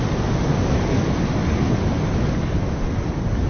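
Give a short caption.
Surf washing steadily against and over the jetty rocks, with wind buffeting the microphone.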